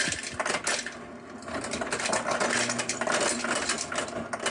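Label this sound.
ice dispenser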